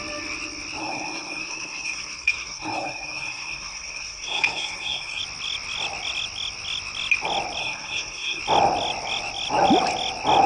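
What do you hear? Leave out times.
Night-forest ambience.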